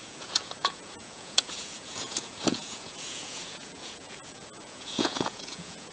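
Scattered clicks and knocks of LEGO plastic parts being handled, with the loudest knock near the middle and a quick cluster of clicks about four and a half seconds in.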